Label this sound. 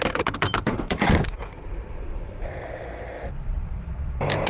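fuel nozzle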